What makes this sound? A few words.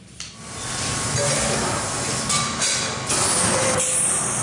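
press machine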